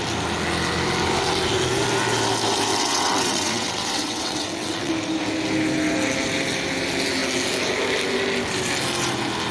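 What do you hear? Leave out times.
A field of vintage stock cars, V8s and inline-sixes, running laps on a short oval. Several engines are heard at once, their pitch rising and falling as the cars accelerate, lift and pass.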